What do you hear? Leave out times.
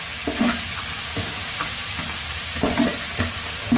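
Diced carrots and green onions sizzling in a metal wok as they are stir-fried, with a metal spatula scraping and clacking against the pan at irregular intervals.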